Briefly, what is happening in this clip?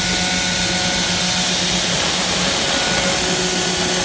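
CNC vertical machining center milling hardened mold steel with an end mill: the spindle runs with a steady tone over an airy hiss from the oil-mist cutting fluid.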